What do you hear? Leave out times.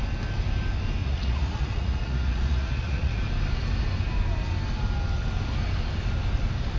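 A steady low outdoor rumble.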